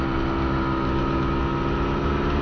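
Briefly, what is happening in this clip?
After a moment of silence, an Ohvale minibike engine runs hard on track, revs climbing and dropping several times as the rider works the throttle and gears, with wind rushing over the onboard microphone.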